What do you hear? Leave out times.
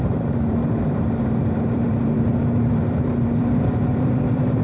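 Corvette Z06's supercharged V8 heard from inside the cabin, pulling hard in third gear at track speed over heavy road and tyre noise. Its pitch climbs gradually, drops briefly.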